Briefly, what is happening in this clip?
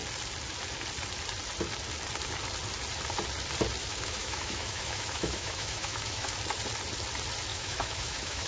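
Chicken wings frying in hot oil in a fryer.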